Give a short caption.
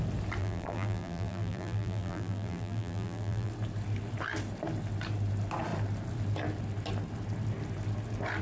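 Tomato and chilli sambal sizzling and simmering in a non-stick frying pan while a plastic spatula stirs it slowly, scraping and tapping against the pan at irregular moments. A steady low hum runs underneath.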